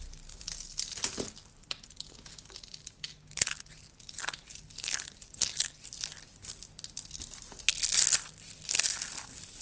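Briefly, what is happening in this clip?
Dry soap curls crunching and crackling as they are crushed and broken apart: a dense run of irregular crisp snaps, with louder crunches now and then.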